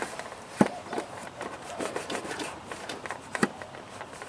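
Handling noise from parts being picked up and moved: a few sharp clicks, the loudest right at the start, over light rustling.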